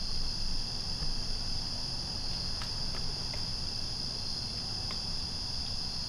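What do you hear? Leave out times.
Steady night chorus of crickets singing, a continuous high-pitched trill.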